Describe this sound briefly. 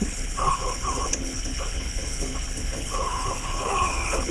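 A newborn baby crying in several wavering wails while his hair is washed, the last wail higher and louder.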